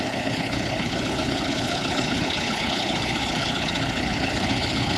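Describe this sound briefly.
John Deere 5085M tractor's four-cylinder diesel engine running steadily at low revs as the tractor drives up, growing louder as it nears.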